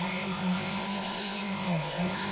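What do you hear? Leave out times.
Gas-powered two-stroke chainsaw cutting a tree, its engine running at a high, steady pitch.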